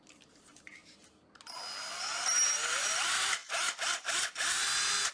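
Hitachi 12V cordless drill test-run in the air. After a couple of seconds of faint handling clicks, the motor starts and whines up to speed. The trigger is then let go and squeezed again several times, so it stops and restarts with its pitch rising each time: a check of the variable-speed trigger, which works.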